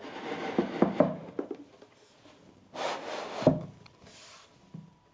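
Wood scraping and rubbing against wood with a few knocks, as a wooden platform panel is pushed into a snug fit in a cabinet frame. A second scrape a few seconds in ends with a thump as the panel seats.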